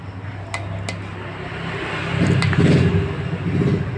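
Flush cutters snipping the long leads of freshly soldered power transistors on an amplifier board: a few sharp clicks in the first second or so. From about halfway a motor vehicle's engine rumble rises and becomes the loudest sound.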